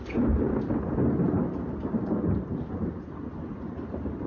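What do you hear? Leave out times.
Thunder over steady rain.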